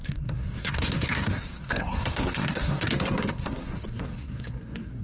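Irregular clattering and rustling from handling a freshly landed catfish in a boat while it is unhooked, loudest about half a second in and again around two and a half seconds in, over a steady low motor hum.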